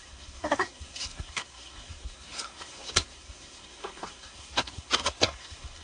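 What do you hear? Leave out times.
Irregular clicks, knocks and clinks of bottles, jars and plastic containers being picked up and set down on a kitchen countertop, with a few brief rattles.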